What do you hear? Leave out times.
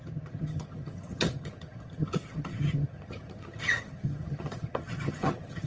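A large cardboard box being handled and opened: scattered knocks, scrapes and rustles of cardboard.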